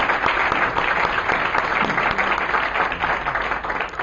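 Audience applauding: a dense clatter of many hands clapping that fades out near the end.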